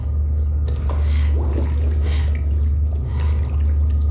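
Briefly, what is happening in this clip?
Film soundtrack: a deep, steady rumbling drone under on-and-off sloshing and dripping of liquid.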